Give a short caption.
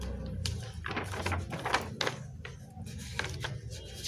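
Sheets of a paper drawing book rustling as pages are turned and folded back by hand, in several short bursts of rustling, over a low steady hum.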